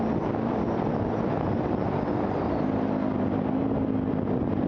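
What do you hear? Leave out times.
Enduro motorcycle engine running hard off-road, its pitch rising and falling as the throttle is worked.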